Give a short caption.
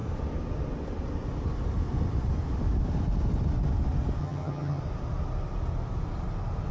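Vehicle driving on a road, heard from inside the cab: a steady low road and engine rumble.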